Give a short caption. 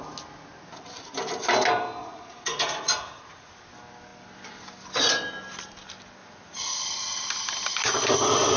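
A few short knocks and clinks.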